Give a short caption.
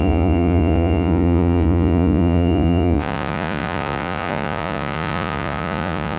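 Ka-52 attack helicopters' coaxial rotors and turbine engines running.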